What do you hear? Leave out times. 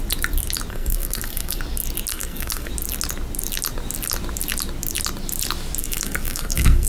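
Close-miked wet mouth sounds of ASMR spit painting: a dense run of sharp saliva clicks, smacks and licks.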